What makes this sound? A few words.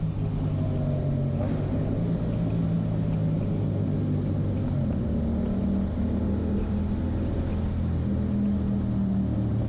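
motorcycle engine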